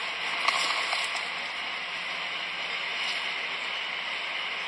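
Steady hiss of background noise, with a few faint clicks about a second in.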